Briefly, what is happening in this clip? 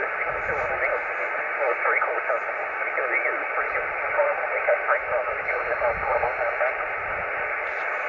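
Single-sideband voice received on the 2.4 GHz band from a Yaesu FT-847 transceiver's speaker.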